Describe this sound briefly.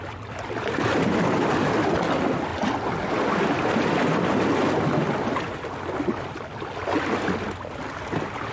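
Ocean surf.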